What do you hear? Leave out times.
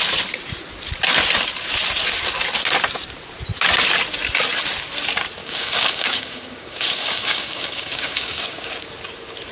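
Dry sticks snapping and cracking sharply at irregular intervals, with rustling of dry brush and leaves, as firewood is gathered by hand.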